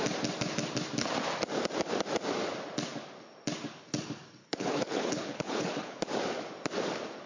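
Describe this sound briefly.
Lesli Shred It Showbox, a 288-shot double compound firework cake, firing in rapid succession: a dense, unbroken run of launch thumps and bursting shell reports.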